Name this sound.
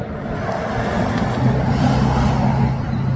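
vehicle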